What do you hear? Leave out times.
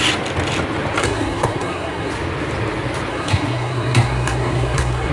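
Scattered light clicks and taps of an opened LED TV's plastic backlight sheets and parts being handled.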